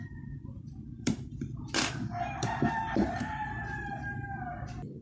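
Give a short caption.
Sharp clicks and taps of a Redmi 5 Plus's back cover being pried open at its edges.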